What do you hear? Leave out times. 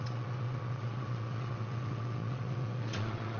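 Metal lathe running with a steady hum while it turns a steel tube.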